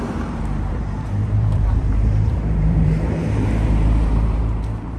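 Steady low rumble of street traffic, swelling in the middle and easing near the end, with wind buffeting the microphone.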